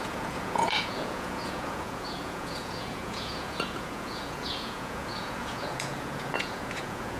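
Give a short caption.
Glass jar, glass bowl and wooden stick clicking and tapping as solid coconut oil is scooped from the jar into the bowl.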